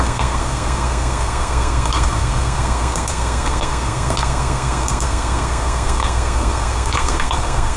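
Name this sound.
computer mouse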